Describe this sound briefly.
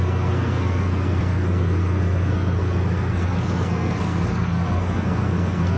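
Workshop machinery running with a steady hum, most likely a bandsaw's motor.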